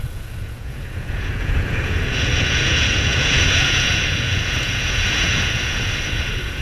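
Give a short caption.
Wind rushing over the microphone of a paraglider pilot's camera during launch and flight: a heavy low rumble throughout.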